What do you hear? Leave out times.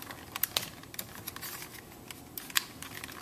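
Irregular small clicks and taps of hard plastic as a car's power window master switch and its door-trim housing are handled.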